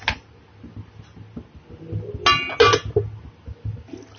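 A metal lid is set down on a metal kadhai, clinking and ringing briefly about two and a half seconds in. Just before, a wooden spatula knocks twice against the pan at the start.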